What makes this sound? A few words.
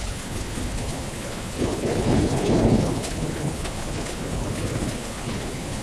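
thunderstorm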